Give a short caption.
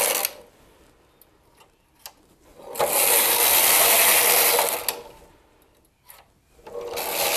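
Carriage of a Singer punch-card knitting machine being pushed across the needle bed to knit fair isle rows.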